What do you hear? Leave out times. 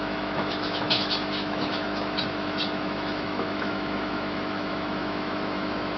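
Steady electrical hum made of several fixed tones.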